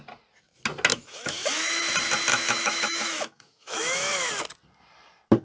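Electric drill-driver backing a screw out of a fuse holder on a circuit board. A few clicks as the bit seats, then a steady run of about two seconds with a whine. A short second burst speeds up and winds down, and handling clicks follow near the end.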